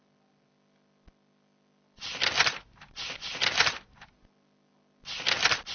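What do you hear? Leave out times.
A person coughing.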